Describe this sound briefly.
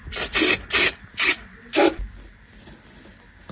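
An aerosol spray can hissing in six short bursts.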